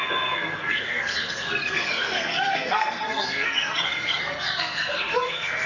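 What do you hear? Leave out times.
Many white-rumped shamas singing at once in a songbird contest: a dense, unbroken tangle of overlapping whistles, gliding notes and harsh chatter.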